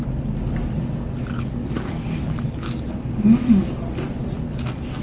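Crunchy hard corn taco shell being bitten and chewed close to the microphone, with sharp crackles scattered throughout. A brief hum from the eater comes about three and a half seconds in.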